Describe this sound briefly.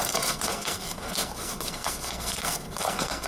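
A large sheet of origami paper being creased and pushed into a folded tessellation by hand: irregular crisp crinkles and small clicks of the paper.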